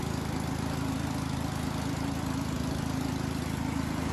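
A gasoline engine running steadily at one constant speed, a smooth unbroken engine drone.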